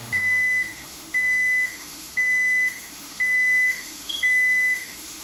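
Microwave oven finishing its cycle: its running hum cuts off about half a second in, then it gives five long beeps about a second apart.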